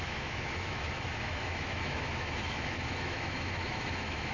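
Steady low rumble of diesel engines running, heard from inside a truck cab.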